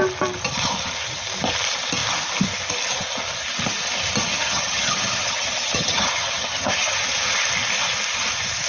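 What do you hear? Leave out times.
Spice paste with potatoes, onion and tomato frying in hot oil in a metal kadai while being stirred: a steady sizzle, with a metal spatula scraping and clinking against the pan now and then.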